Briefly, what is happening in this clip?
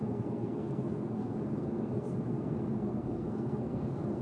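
Airliner cabin noise in flight: a steady, even rush of engine and airflow noise.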